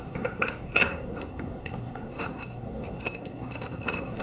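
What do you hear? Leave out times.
Clear glass pendant lamp shade clinking and tapping against its threaded socket as it is fitted on by hand.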